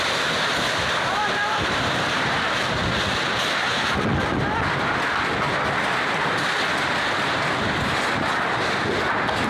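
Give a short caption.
Whirlwind storm: strong wind and driving heavy rain making a loud, steady rushing noise, with gusts buffeting the microphone.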